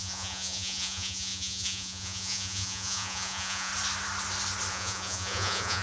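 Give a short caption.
Water streaming from an overhead rain shower head and splashing, a steady hiss, with a steady low hum underneath.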